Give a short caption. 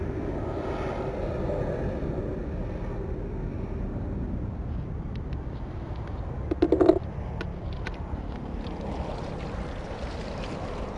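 Steady low outdoor rumble of wind and harbour water.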